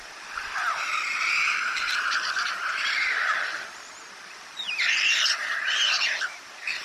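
White stork nestlings giving hoarse, wheezy begging calls while being fed at the nest, in separate bouts: a long one of about three seconds, then a shorter one, with a new bout starting near the end.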